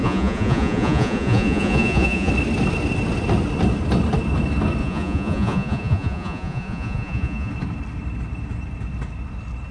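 Diesel-hauled passenger train pulling away: coach wheels clicking over rail joints and pointwork with a steady high wheel squeal on the curve, over a low diesel rumble. The sound fades gradually through the second half as the train draws away.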